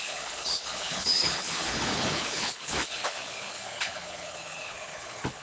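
Handheld electric drill running at high speed, boring into an aluminium frame profile, with a high whine over the cutting noise. It stops about three seconds in, and a lower steady noise with a few clicks of handled metal parts follows.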